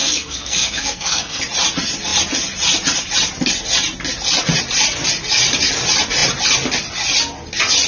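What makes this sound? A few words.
stirring rod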